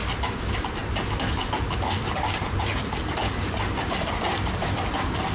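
Stirring sticks scraping and clicking against the sides of plastic mixing cups as West System 105 epoxy resin is stirred, a quick irregular patter of small clicks.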